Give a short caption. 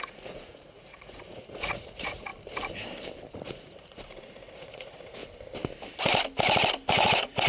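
Airsoft electric gun (AEG) firing full-auto bursts at close range.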